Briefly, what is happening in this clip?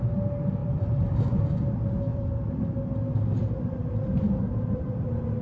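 Berlin S-Bahn class 485 electric multiple unit running, heard from inside the passenger car: a steady rumble with a whine that drifts slightly in pitch, and a few sharp clicks.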